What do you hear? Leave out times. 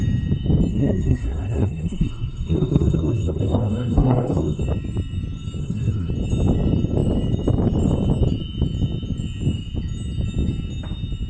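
A row of hanging metal Thai temple bells struck one after another with a wooden striker, each strike ringing on over the last.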